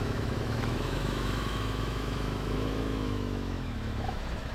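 BMW GS Adventure motorcycle engine running at low town speed, its pitch rising as it revs up a little past halfway, then easing off near the end.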